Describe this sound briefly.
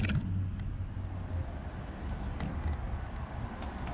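Street traffic, cars driving past close by, over a steady low rumble.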